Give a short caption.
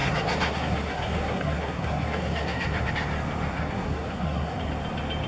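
Marine diesel engine running steadily as the ship passes close: a low hum with a fast knocking clatter over it.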